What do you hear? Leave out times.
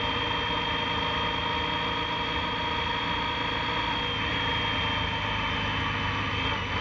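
Motorcycle engine running steadily under way, with wind and road noise on the bike-mounted camera's microphone.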